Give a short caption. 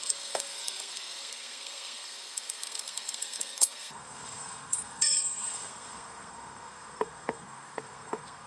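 Small metallic clicks of an Allen key working the 5 mm bolts on a Yamaha RS125's engine side casing.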